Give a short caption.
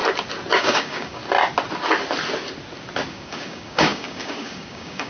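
A cardboard parcel sealed with lots of sellotape being cut and picked open with a knife and scissors: irregular scrapes, rustles and small knocks.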